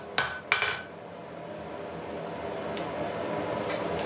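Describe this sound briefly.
Blacksmith's hammer striking red-hot iron on an anvil in many quick, irregular blows while forging an axe head and wrapping its eye around a round bar. Some blows leave a short ringing tone.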